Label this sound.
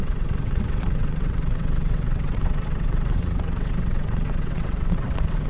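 vehicle engine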